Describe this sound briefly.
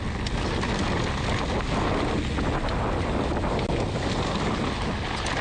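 Wind buffeting the microphone over a steady low rumble of a mountain bike riding on trail.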